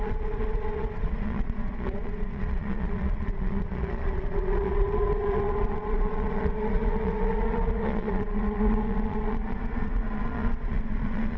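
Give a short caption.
Ferrari F430's V8 engine heard from inside the cabin, pulling hard at speed with its pitch climbing slowly.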